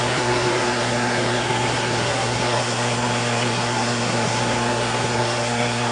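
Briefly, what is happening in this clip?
Light aircraft's piston engine and propeller droning steadily in level flight, heard inside the cabin as an even low hum with no change in pitch.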